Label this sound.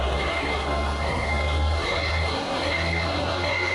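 reversing beeper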